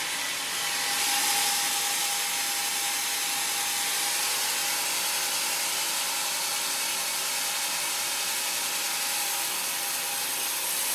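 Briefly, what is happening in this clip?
A few sharp knocks.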